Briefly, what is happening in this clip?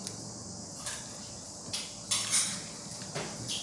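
Scattered light clinks and knocks.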